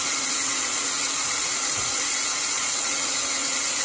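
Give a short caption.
Electric blender running at a steady speed, pureeing cooked chiles and tomatoes into a salsa, a constant motor whine with a few faint knocks.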